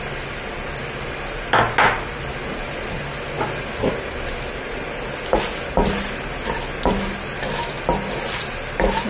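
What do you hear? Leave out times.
Tempering spices (dried red chillies, garlic, lentils and seeds) sizzling softly in hot oil in a non-stick kadai. A wooden spatula stirs them, with scattered knocks and scrapes against the pan.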